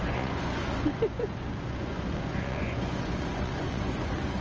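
A steady low motor hum runs without a break.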